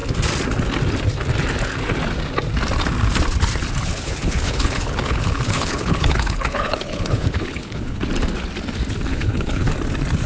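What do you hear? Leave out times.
Mountain bike ridden fast down a rough gravel forest singletrack, heard from a chest-mounted GoPro: wind buffeting the microphone and tyres rumbling over the trail, with frequent knocks and rattles from the bike over roots and stones.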